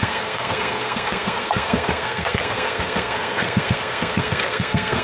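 Soft hoofbeats of a horse moving over a sand riding arena: low, muffled thuds that come more often in the second half, about two a second, over a steady hiss, with a few sharp clicks.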